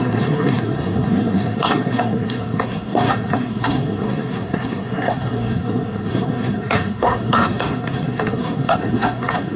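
Wooden spoon stirring sliced onions in a nonstick wok-style pan, with irregular light knocks and scrapes of the spoon against the pan over a steady low rushing noise; the sharpest knock comes about six and a half seconds in.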